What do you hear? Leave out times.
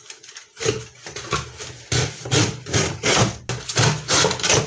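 Cardboard box being handled and shifted on a table, first with a scraping rustle.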